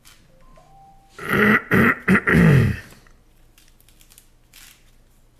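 A man clearing his throat: one rough, rasping burst about one and a half seconds in, lasting a little over a second.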